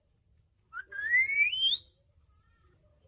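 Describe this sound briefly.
Indian ringneck parakeets whistling: a quick run of about five clicks.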